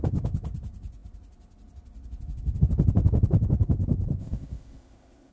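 Fingertips rubbing and plucking in the air right at a handheld recorder's microphones: a fast stream of soft clicks and rustle, heavy in low rumble from the closeness to the mics. It comes in two spells, the second fading out about a second before the end.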